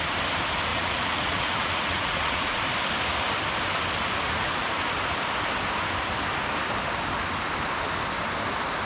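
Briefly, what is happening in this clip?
A mountain stream rushing over rocks.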